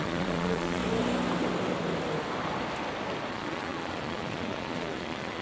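Outdoor street ambience: a steady hiss of background noise, with a low engine hum during the first two seconds or so.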